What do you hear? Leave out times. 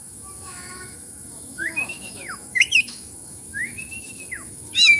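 Oriental magpie-robin singing.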